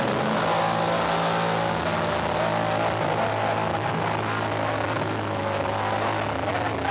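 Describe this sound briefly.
A car doing a burnout: its engine is held at high revs, rising and dropping in pitch a few times, over the steady hiss of its spinning, smoking rear tyres.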